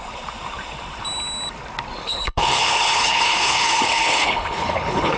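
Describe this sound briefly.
Scuba diver breathing through a regulator underwater.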